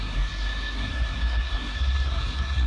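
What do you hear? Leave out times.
Hot air heat gun blowing steadily over flux-coated VRAM chips, with a constant high whine over its rushing air.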